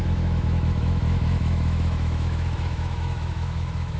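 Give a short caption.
Kawasaki ZX-10R's 998 cc inline-four idling steadily through an Akrapovic exhaust.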